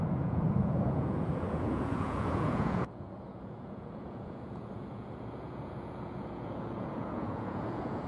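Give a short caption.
Jet engine noise from a Boeing 767-300ER climbing out after takeoff, a loud rumble that swells and wavers.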